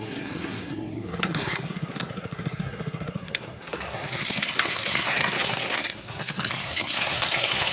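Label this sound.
pouring water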